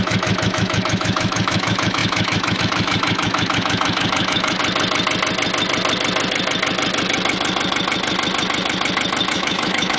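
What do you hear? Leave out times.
Mitsubishi Beaver S-270 tractor engine idling steadily with a clatter, its valve clearances freshly adjusted.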